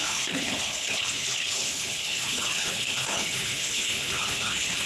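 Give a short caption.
Potato pakoras sizzling steadily as they deep-fry in desi ghee in a metal kadhai. A slotted metal spatula scrapes and knocks against the pan a few times as the pakoras are lifted out of the hot ghee.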